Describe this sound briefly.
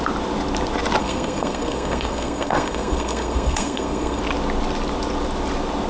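A puppy gnawing on a chew.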